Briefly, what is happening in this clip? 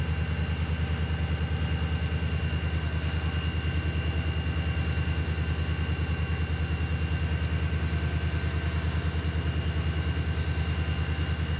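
Diesel locomotive engine idling close by.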